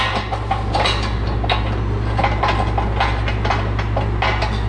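Steel bolts and nuts clicking and clinking against the steel frame of a hydraulic shop press as they are fitted and started by hand, in a string of irregular sharp clinks with the loudest right at the start, over a steady low hum.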